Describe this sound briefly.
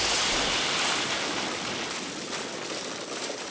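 Many wooden planks clattering and tumbling as a block tower collapses.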